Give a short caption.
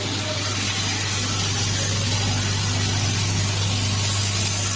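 Steady electric hum of a sorting machine's vibratory feeder running as it shakes plastic furniture parts down its tray.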